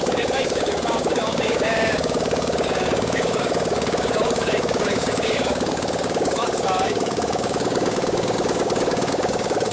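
Generator engine running loud and steady on a metal mounting frame, with a fast, even hammering pulse. It vibrates hard enough to shift about on the frame because it is not yet held down.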